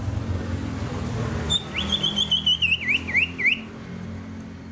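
Greater green leafbird (cucak ijo) singing one phrase of about two seconds, starting a little under two seconds in: a quick run of high chirping notes, then three downward-swooping whistles. A low rumble lies underneath in the first half.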